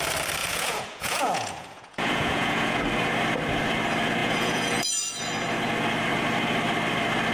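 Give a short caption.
Impact wrench hammering on the lug nuts of a military truck's Budd-style wheel, in several long rattling bursts with pauses between.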